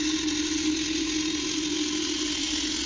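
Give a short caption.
Toilet-tank fill valve, its valve seal freshly replaced, running water into the tank with a steady hissing rush.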